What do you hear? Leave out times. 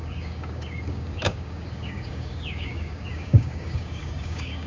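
Birds chirping repeatedly over a steady low hum.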